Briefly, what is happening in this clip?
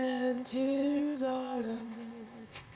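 A woman singing to herself without accompaniment.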